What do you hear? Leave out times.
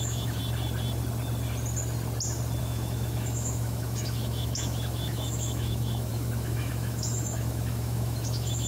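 Outdoor birdsong.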